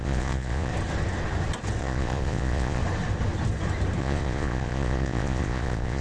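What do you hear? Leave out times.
Diesel locomotive running at speed, heard from its front end: a steady engine and running noise with the wheels clicking over the rail joints.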